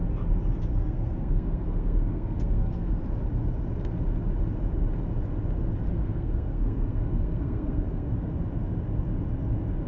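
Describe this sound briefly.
Steady cabin noise of a passenger jet in flight, heard from inside the cabin: a low, even rumble of engines and rushing air with a faint steady whine above it.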